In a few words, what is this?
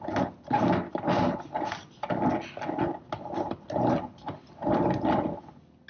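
cake turntable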